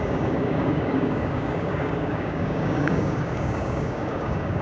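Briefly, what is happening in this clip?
Steady rolling rumble of a Segway Ninebot Max G2 electric scooter's tyres on the trail, with wind on the microphone.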